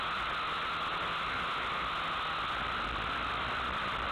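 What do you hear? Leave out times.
Racing car's engine running hard, heard from inside the car: a loud, steady mix of engine and rushing wind noise with no break, the engine's pitch only faintly shifting under it.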